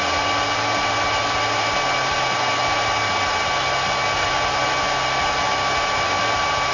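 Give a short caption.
Conair hair dryer running steadily, blowing hot air onto an action figure's plastic lower legs to soften them for a limb swap. It makes an even rushing noise with a thin high whine on top.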